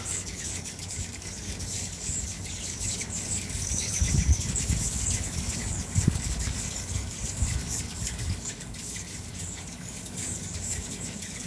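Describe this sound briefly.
Hummingbirds chirping in repeated high, squeaky notes around the feeders, over a low background rumble.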